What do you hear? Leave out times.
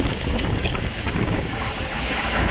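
Wind buffeting the microphone over the steady running of a motorboat's engine as the boat tows a parasail out at sea.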